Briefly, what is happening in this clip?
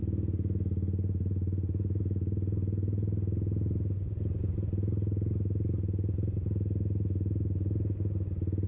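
Exhaust note of a Yamaha MT-15's single-cylinder four-stroke engine through an aftermarket Akrapovic exhaust, running at steady revs while the bike rides along. The note is low and steady, with a few brief dips.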